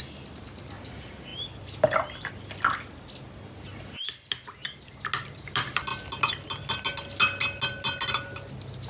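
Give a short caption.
A glass stirring rod clinks and taps against a glass beaker of salt water, in a quick flurry of ringing clicks. A short pour of the liquid follows.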